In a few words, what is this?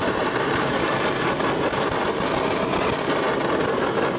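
blowtorch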